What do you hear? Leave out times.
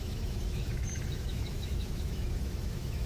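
Steady low outdoor background rumble with faint bird chirps and calls scattered over it.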